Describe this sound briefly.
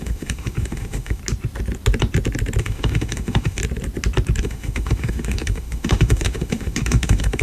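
Typing on a Zuoya GMK67 mechanical keyboard fitted with Outemu Silent Peach silent switches: a steady run of soft keystrokes. The first part is the unlubed build with the tape mod.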